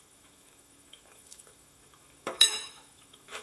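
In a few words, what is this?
spoon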